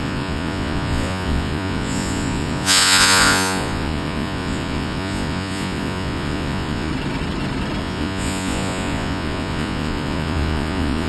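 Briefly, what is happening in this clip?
Tractor-trailer truck's diesel engine running steadily at low revs while the truck creeps slowly through a tight turn.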